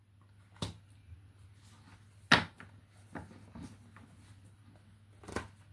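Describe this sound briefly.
A deck of tarot cards being shuffled by hand: scattered separate taps and flicks of the cards.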